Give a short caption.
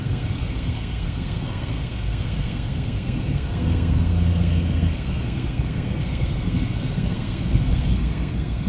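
Road noise inside a moving car.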